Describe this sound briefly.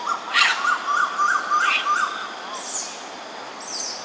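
Animal calls over a steady outdoor hiss.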